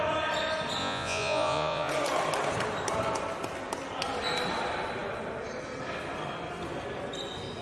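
Basketball bouncing on a hardwood gym floor during play, with players' voices in a large hall.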